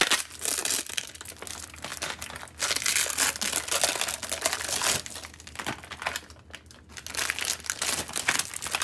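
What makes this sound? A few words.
plastic wrap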